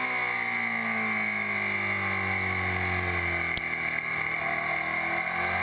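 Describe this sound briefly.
Suzuki SV650's V-twin engine at track pace, its revs climbing and falling several times as the bike accelerates and slows through the lap. Steady wind and road noise runs underneath.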